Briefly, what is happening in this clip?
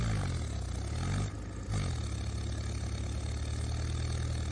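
Mahindra tractor's diesel engine revving as the tractor, sunk in mud, tries to drive out under a tow.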